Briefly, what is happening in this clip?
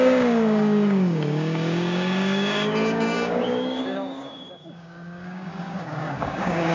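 Rally cars racing past one after another, three separate pass-bys, each swelling and fading. The engines rev hard through the gears, with pitch dropping on lifts and downshifts and climbing again under acceleration.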